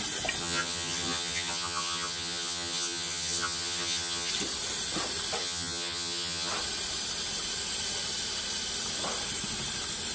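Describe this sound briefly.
Kitchen faucet running steadily, a stream of cold water splashing onto a beef roast in a stainless steel sink, with small splashes as hands rub the meat under the stream.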